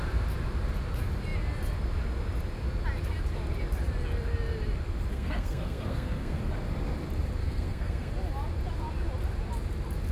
雙城公園, Taipei City - Night in the park
Night in the park, Traffic Sound, Aircraft flying through
Binaural recordings
Zoom H4n+ Soundman OKM II